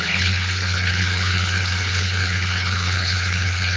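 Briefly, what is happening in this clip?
Immersion (stick) blender running in cold-process soap batter, blending in lemon juice on the way to trace.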